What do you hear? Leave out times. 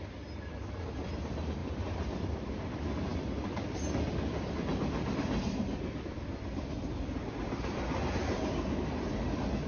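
Freight train of covered hoppers, tank cars and boxcars rolling past, its steel wheels clacking on the rails.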